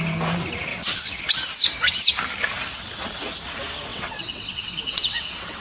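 Macaque monkeys squealing: several short, high-pitched squeals in quick succession from about a half to two seconds in, then fainter chirps.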